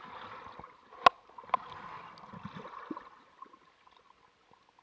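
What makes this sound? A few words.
water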